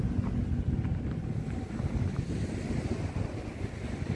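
Wind buffeting the microphone in uneven gusts.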